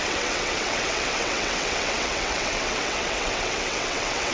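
Steady rushing of river water spilling over a low dam, an even, unbroken noise throughout.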